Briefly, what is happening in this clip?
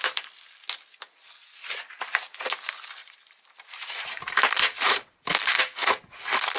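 Thick white 'Conversation Heart Ice' slime being pressed, stretched and folded by hand, giving dense runs of tiny crackles and sticky tearing sounds. They come in bursts with short pauses between them.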